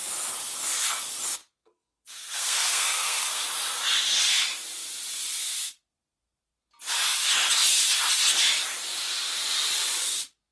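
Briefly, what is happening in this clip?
Compressed-air blow gun fired in five blasts of loud hiss, each cut off sharply.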